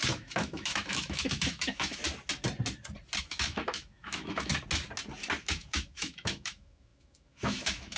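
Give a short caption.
A dog's claws clicking and skittering rapidly on a vinyl kitchen floor as it scrambles about hunting for treats.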